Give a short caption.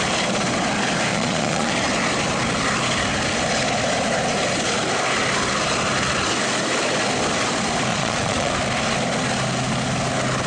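Westland Sea King HAS.5 helicopter hovering low, its twin Rolls-Royce Gnome turboshaft engines and main and tail rotors running loud and steady, with a thin steady turbine whine over the rotor noise.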